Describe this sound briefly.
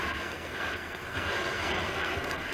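Wind rushing over an action camera's microphone and wheels rumbling on asphalt during a fast downhill descent, a steady noise that swells and eases a little.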